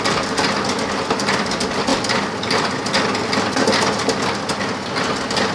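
Mahjong tiles clicking faintly and irregularly as players draw and discard on the table, with a slightly louder click about three and a half seconds in.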